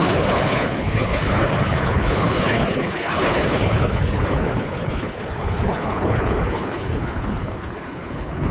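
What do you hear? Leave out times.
Jetstar Airbus A320-family jet taking off: its engines at takeoff thrust through the roll, lift-off and climb-out.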